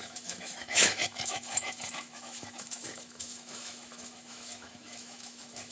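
A dog moving about right over the microphone, making irregular short noises and clicks, with one louder burst about half a second in.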